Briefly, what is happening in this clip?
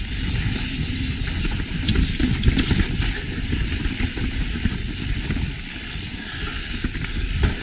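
Mountain bike riding down a rocky dirt and gravel trail: tyres crunching over loose stones, with scattered sharp clicks and rattles from the bike. Wind rumbles on the microphone throughout.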